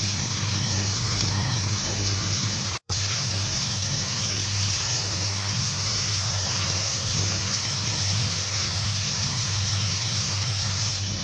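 Kothimbir vadi pieces shallow-frying in hot oil: a steady sizzling hiss with small crackles, over a low steady hum. The sound drops out for an instant about three seconds in.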